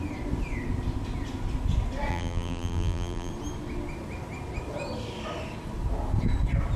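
Common myna calling: a string of varied whistled notes, including a falling whistle and quick runs of repeated notes. A low rumble comes about two-thirds of the way through and is the loudest sound.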